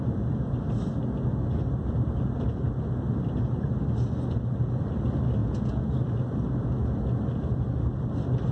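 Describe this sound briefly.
Cabin running noise of an AREX express electric train, a Hyundai Rotem multiple unit, moving along the line: a steady low rumble of wheels on track heard through the carriage.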